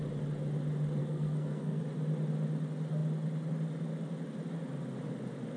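A low, steady mechanical hum like a distant motor, which drops away about four and a half seconds in.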